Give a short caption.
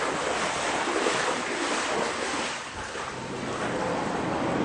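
Floodwater sloshing and splashing around the legs of people wading through it, a continuous wash of water noise.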